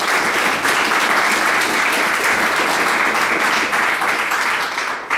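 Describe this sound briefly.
Audience applauding.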